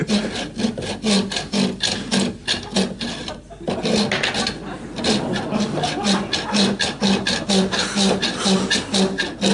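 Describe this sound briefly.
A small hand saw worked back and forth, its blade rasping against the steel washer and wire of a handmade wire-figure candle holder.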